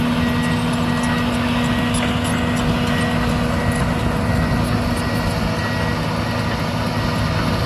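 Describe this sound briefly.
John Deere 750K crawler dozer's diesel engine running steadily as the machine works over dirt.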